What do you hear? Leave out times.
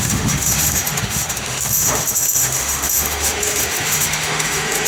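Metal chain collar on a walking boerboel dog jingling in small irregular clinks, over a low rumble.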